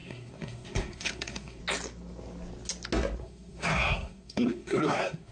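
A man making a handful of short non-speech throat noises, coughing and clearing his throat, the loudest about four and a half seconds in, over a steady low hum.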